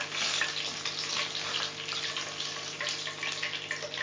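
Whole dried red chillies, cinnamon and cumin seeds sizzling and crackling in hot oil in a non-stick kadhai as they are stirred: the tempering of the whole spices at the start of a dal.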